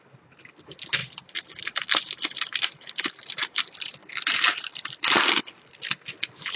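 Foil wrapper of a football trading card pack being torn open and crinkled by hand: a quick run of sharp crackles from about half a second in, the loudest tear a little past the middle.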